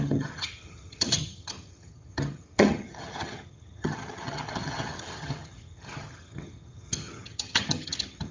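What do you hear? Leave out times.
Snap-off utility knife slicing through packing tape on a cardboard box.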